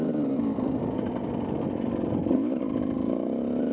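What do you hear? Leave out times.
Yamaha YZ125 single-cylinder two-stroke motocross engine, heard from on the bike.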